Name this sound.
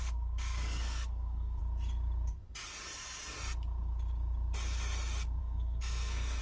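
airbrush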